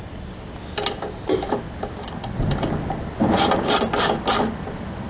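Ratchet wrench clicking as a bolt is tightened down: a few separate clicks, then a quicker run of clicks about halfway through, and one more near the end.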